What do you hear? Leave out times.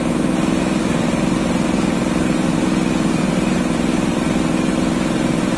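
Electric heat gun running steadily, its fan motor humming and blowing hot air into a motorcycle's front fork tube to heat it so the fork oil seal can be pulled out.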